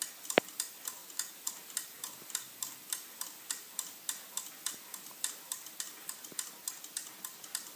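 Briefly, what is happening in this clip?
A small Swiss/German bouncing-girl novelty wall clock ticking.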